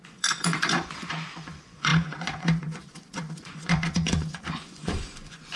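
Metal screws and a steel bracket being fitted by hand and with a screwdriver: an irregular run of light clicks and taps that starts about half a second in and dies away near the end.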